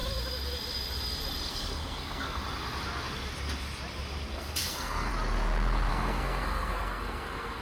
cologne, chlodwigplatz, kvb haltestelle, bahn
soundmap cologne/ nrw
chlodwigplatz nachmittags, einfahrt einer strassenbahn an die haltestelle
project: social ambiences/ listen to the people - in & outdoor nearfield recordings